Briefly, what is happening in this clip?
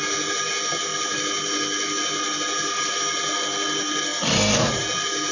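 Industrial sewing machine's motor humming steadily with a faint regular ticking.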